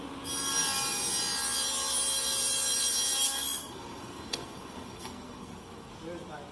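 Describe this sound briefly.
SawStop table saw running with a Freud 8-inch dado stack.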